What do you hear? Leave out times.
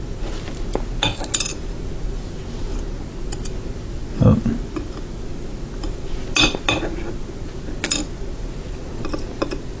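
Small metallic clicks and clinks as lock pins are worked out of a euro cylinder's core with a steel tool and set in an aluminium pin tray. The ticks are scattered and irregular.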